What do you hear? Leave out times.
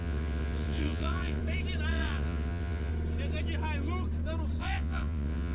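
Car engine heard from inside the cabin, running at a steady drone while cruising.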